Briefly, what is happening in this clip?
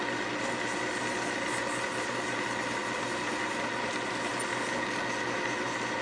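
Wood lathe motor running steadily with an even whine, spinning a snakewood pen barrel on a mandrel while abrasive paper is held against the turning wood.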